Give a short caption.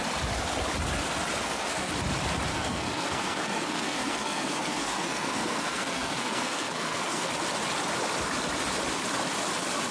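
A creek rushing and splashing down a narrow channel in granite rock.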